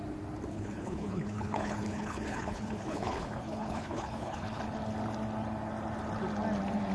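Distant Polaris Virage 700 jet ski's 95 hp two-stroke engine running steadily at speed across open water, a steady drone that dips a little in pitch near the end.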